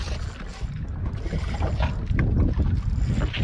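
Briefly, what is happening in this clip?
Wind buffeting the microphone aboard a boat at sea.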